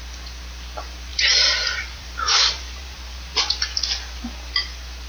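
A person slurping spicy stir-fried ramen noodles: two short slurps about one and two seconds in, the second the louder, then a run of small wet mouth clicks as he chews.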